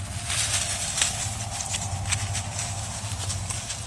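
Tall dry grass rustling and crackling as it is walked through, with irregular crackles over a steady low rumble.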